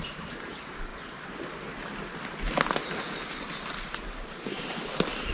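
Footsteps and brush rustling through forest undergrowth, with a couple of sharp snaps about two and a half seconds in and near the end.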